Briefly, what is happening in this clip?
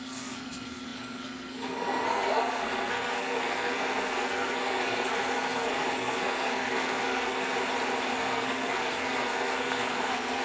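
Clausing Colchester 21-inch geared-head lathe running under power.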